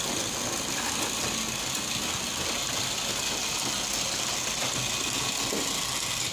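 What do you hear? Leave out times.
H0-scale model streetcar with two trailers running: the small electric motor's steady whine with the wheels clicking over rail joints and points, and a few sharper clicks scattered through.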